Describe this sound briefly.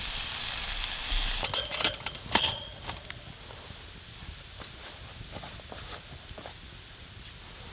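Oak campfire crackling and popping, with stretches of sizzling from a frying pan of potatoes and mushrooms warming over the flames.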